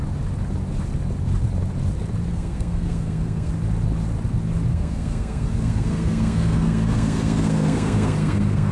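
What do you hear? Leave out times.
Snowstorm wind buffeting the microphone.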